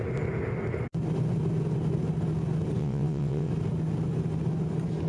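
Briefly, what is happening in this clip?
Jet airliner cabin noise beside the engine during the descent: a steady, loud rush of engine and airflow with a constant low hum.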